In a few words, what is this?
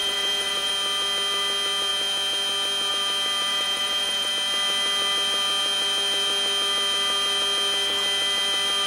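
electrical hum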